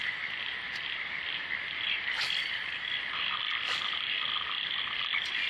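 Night chorus of frogs calling steadily in a high-pitched, dense chorus, with a short run of rapid pulsed calls about three and a half seconds in and a few sharp clicks.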